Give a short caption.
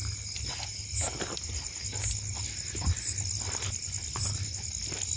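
Irregular footsteps on grass and dry ground, with insects trilling steadily and faintly in the background.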